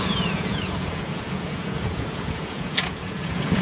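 Chevrolet Astro van's V6 engine idling steadily just after starting, with a falling whine that fades out in the first second and a single click about three seconds in.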